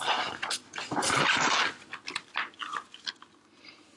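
Pages of a glossy picture book being turned and handled: a run of paper rustling and crinkling, loudest about a second in, followed by a few soft taps and rustles as the page is settled.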